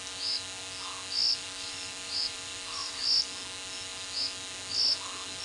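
Crickets chirping: short high chirps about once a second, unevenly spaced, over a steady hiss and a faint hum.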